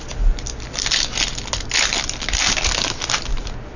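Trading-card pack wrapper being torn open and crinkled by hand: several short crinkly rips, the loudest a little past halfway.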